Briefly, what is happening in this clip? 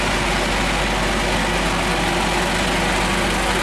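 A passenger boat's engines running steadily with a heavy low rumble as it pulls away from the wharf, its propellers churning the water alongside the hull.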